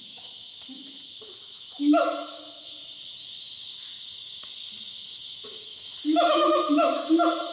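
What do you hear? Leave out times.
Gibbons calling.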